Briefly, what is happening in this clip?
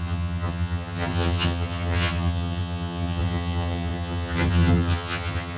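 Light clicks and knocks as raw shrimp are set onto a charcoal grill's metal grate, over a steady low outdoor rumble.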